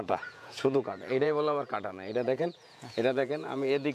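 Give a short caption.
A man talking in short phrases in a low voice.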